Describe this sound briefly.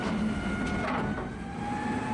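McNeilus front-loader garbage truck on a Peterbilt chassis working its hydraulic arms to lift and dump a cart tipper. The hydraulics whine, rising and falling in pitch over the engine's rumble, and several sharp clanks and short hisses break in.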